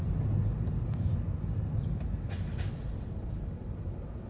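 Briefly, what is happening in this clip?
Car engine and road noise as the car drives up and slows to a stop, the low rumble easing off, with a few sharp clicks.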